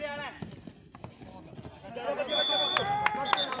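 A kabaddi raider's rapid breath-held chant, then a tackle on the mat. Loud shouting breaks out, with several sharp slaps and a short high referee's whistle blast about two and a half seconds in, and a second brief whistle near the end.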